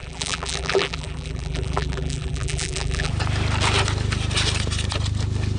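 Soft rustling and small clicks from a strap being threaded through a loop on a knife sheath, over a steady low hum.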